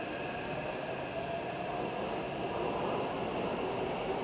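Taipei Metro C381 train running through a tunnel, heard from inside the car: a steady rumble of wheels on rail with a high whine that fades in the first couple of seconds.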